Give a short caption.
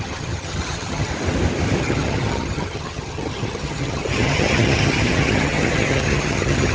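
Sea surf washing onto a sandy beach, mixed with wind buffeting the microphone.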